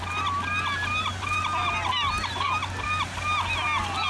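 A flock of gulls calling: many short calls overlapping, several a second.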